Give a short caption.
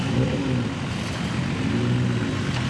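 Engine of a modified off-road 4x4 trial vehicle working over a dirt mound.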